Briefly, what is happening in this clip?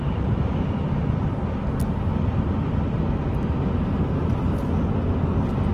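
Steady low rumble of road and engine noise inside a car's cabin, driving at highway speed.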